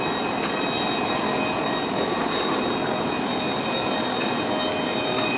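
Steady rumble and hum of a large container ship under way, passing close by, with a few high, steady whining tones over it.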